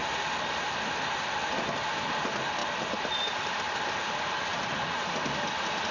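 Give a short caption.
Ride-on live steam locomotive running along a miniature railway, heard from aboard: a steady, dense mechanical rattle of wheels on rail and running gear.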